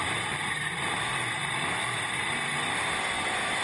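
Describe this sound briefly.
Sprint car's V8 engine heard from inside the car, running loud and unbroken on a dirt oval.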